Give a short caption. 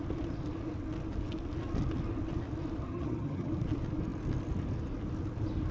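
Rushing wind noise on the microphone while riding a bicycle, with a steady low hum throughout.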